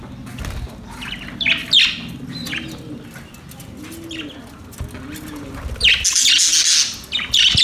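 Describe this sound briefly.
A flock of budgerigars chirping and chattering in short high bursts.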